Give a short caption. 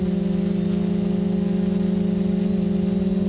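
Quadcopter's electric motors and propellers droning loudly, heard from the camera on board.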